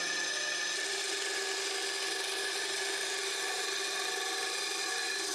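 ATIKA BS 205 bandsaw, with its 370-watt motor driving the blade wheel directly, running steadily while the blade cuts through a sheet of plywood fed by hand.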